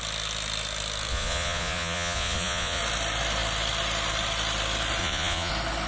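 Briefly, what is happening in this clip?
Diesel tractor engines running hard under load as they haul loaded trolleys up a sand slope, the engine note rising and falling with the effort.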